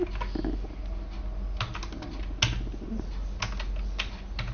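Computer keyboard being typed on: irregular key clicks, spaced unevenly, over a steady low hum.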